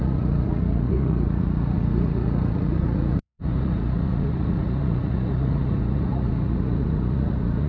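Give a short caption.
A steady low engine drone, with faint crowd voices behind it.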